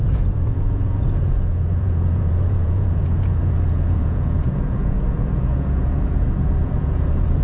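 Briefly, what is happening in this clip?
Car driving along a road: steady low rumble of engine and tyres.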